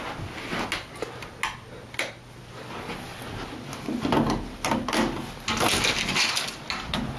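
A few sharp clicks, then a busier run of knocks and rattles in the second half, as a door out to the deck is unlatched and opened.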